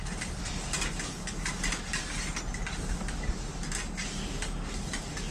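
Cleaning rod pushing a dry patch through a Mauser rifle's bore: faint, irregular light clicks and scrapes of the rod in the barrel.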